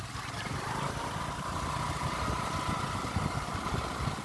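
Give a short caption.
Motor scooter engine running as it rides along a rough dirt path, a steady low rumble with many small knocks and rattles.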